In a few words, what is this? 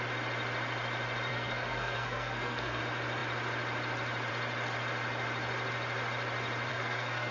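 lathe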